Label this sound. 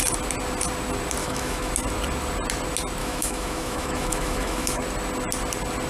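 lock pick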